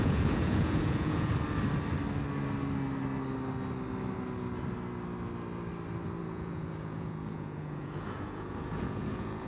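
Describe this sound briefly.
Suzuki GSX-R motorcycle ridden at speed on a highway, its engine note rising and falling under heavy wind rush.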